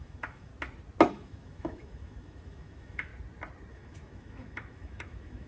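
Sharp clicks and taps of hard objects being handled in and against a clear acrylic tank, about ten in all at uneven spacing, the loudest just under a second in.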